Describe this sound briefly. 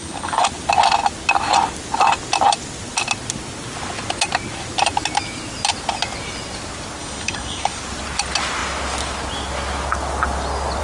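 Moka pot handled and assembled: a quick run of sharp metal clicks and taps as the parts and a coffee tin are handled, thinning out after the upper chamber is screwed onto the base.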